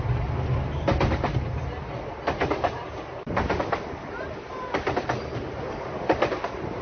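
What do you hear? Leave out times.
Narrow-gauge railway carriage running along the track, heard from inside.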